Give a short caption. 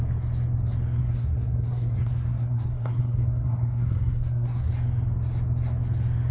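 Felt-tip marker writing on paper: a run of short scratchy strokes as letters are written. A steady low hum runs underneath and is louder than the strokes.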